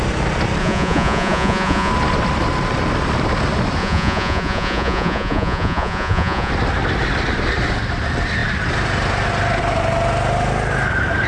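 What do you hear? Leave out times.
Racing engines running on a circuit, their pitch climbing and falling as vehicles accelerate, shift and pass, over a steady low rumble.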